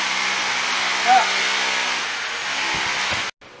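A steady mechanical hum with a hiss over it, like an engine running at constant speed, cut off sharply about three and a half seconds in.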